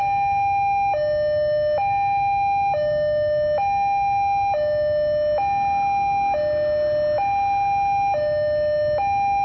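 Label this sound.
crossing alarm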